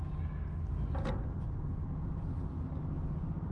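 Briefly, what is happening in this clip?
Steady low drone of a car ferry's engines, with several sharp knocks and clicks from a loaded bicycle and its bags being handled on the steel deck.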